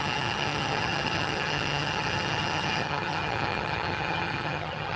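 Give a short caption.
Harrison metal lathe running steadily.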